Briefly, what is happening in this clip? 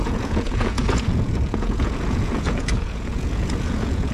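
Mountain bike riding down a dirt trail: a steady, noisy rumble of tyres on dirt and air rushing past, with scattered short knocks and rattles as the bike goes over bumps.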